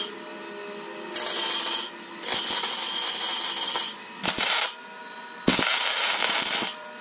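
MIG welder tack-welding joints on thin-wall steel tubing: about five short bursts of arc hiss, each lasting half a second to a second and a half, with brief pauses between.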